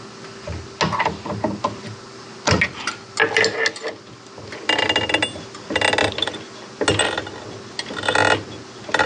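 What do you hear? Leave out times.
A drill bit boring into metal, with irregular clicks, ticks and short scrapes as it bites and chatters in the hole. A faint steady hum runs underneath.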